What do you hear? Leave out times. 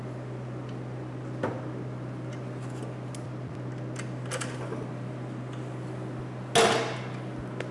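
Steady hum from a Miller MIG welding machine, with metal clanks and clicks as wire is handled at its feed rolls.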